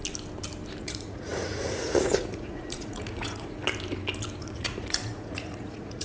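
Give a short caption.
Close-miked eating of panta bhat by hand: fingers squelching through water-soaked rice on a plate, with wet smacks and chewing in many short, irregular clicks. A steady low hum runs underneath.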